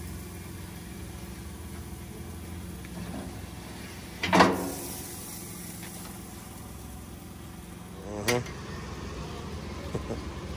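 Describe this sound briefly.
Scattered clicks and knocks from handling a foil pan and a smoker's wire grate as racks of ribs are laid on, over a steady low mechanical hum.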